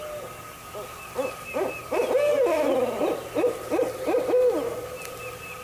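A mating pair of barred owls calling together in an excited duet of overlapping hoots and rising-and-falling wavering calls, lasting about four seconds.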